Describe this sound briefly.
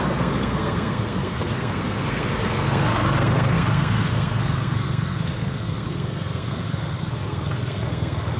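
Road traffic.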